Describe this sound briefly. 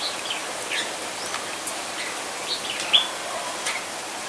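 Red-whiskered bulbuls calling faintly: scattered short, high chirps.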